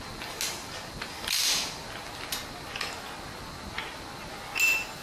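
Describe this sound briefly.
Scattered light metal clicks and clinks of engine parts being handled while the in-sump oil filter housing is fitted to the oil pump.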